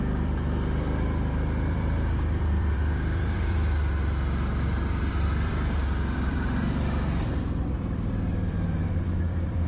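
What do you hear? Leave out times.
ATV engine running steadily under way, loud.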